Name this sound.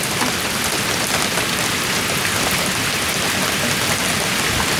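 rain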